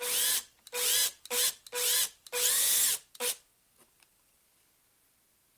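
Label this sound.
drill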